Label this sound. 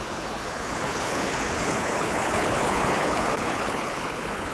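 surf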